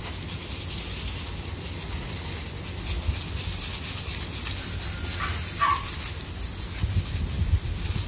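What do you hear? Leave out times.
Garden hose spray nozzle spraying water steadily onto a concrete kennel floor, a continuous hiss, rinsing the run, with a low rumble now and then.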